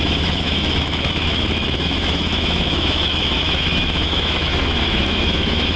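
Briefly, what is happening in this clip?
Sikorsky UH-60 Black Hawk helicopter taxiing with its twin GE T700 turboshaft engines and rotors running: a steady high turbine whine over a steady low rumble.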